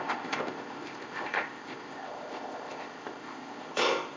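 Plastic trim strip below a Toyota Tacoma headlight being pressed and worked into place by hand, with light clicks and a louder short snap about four seconds in.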